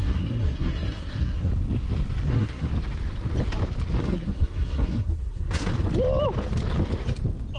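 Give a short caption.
Full-suspension mountain bike ridden fast down a dry dirt singletrack, heard from a bike- or body-mounted camera: continuous wind buffeting on the microphone with tyres rolling over sand and the bike rattling and clattering over bumps.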